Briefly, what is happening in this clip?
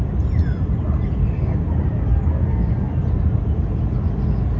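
Outdoor ambience.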